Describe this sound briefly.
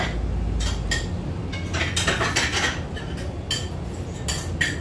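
Chopsticks tapping and scraping against a ceramic bowl while noodles are eaten, giving irregular small clinks and clicks.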